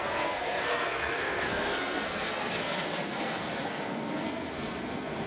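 A formation of T-50 Golden Eagle jet trainers flying past, their General Electric F404 turbofans (one per aircraft) giving a loud, steady jet roar. A whine falls in pitch about two seconds in as the jets pass.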